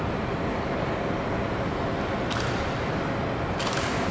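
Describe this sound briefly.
Honor guards' M1 Garand rifle drill.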